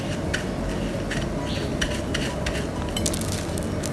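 Hands pressing panko breadcrumbs onto raw chicken-and-cheese cubes: faint crumbly rustling with a few light scattered clicks.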